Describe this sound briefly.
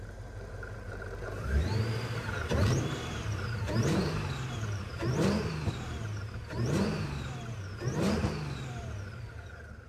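Mercedes E55 AMG's supercharged M113K V8 revved in five quick blips, each with a high whine that climbs and falls with the revs.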